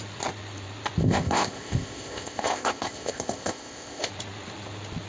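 Close-up eating sounds: spoon and fork clicking and scraping on a tray and mouth sounds of chewing, a run of small sharp clicks with a few louder thuds about a second in. A faint steady hum runs underneath.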